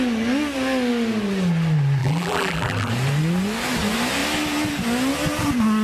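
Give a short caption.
Renault Clio S1600 rally car's naturally aspirated 1.6-litre four-cylinder engine at full stage pace: revs rise and drop sharply again and again through gear changes and corners.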